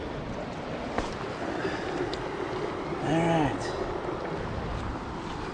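Steady rush of a shallow, clear stream running over rocks. About three seconds in, a short vocal sound from a person rises and falls, and a few light clicks are heard.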